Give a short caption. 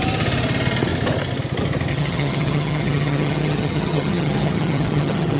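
Engine of a two-wheeler being ridden, running steadily.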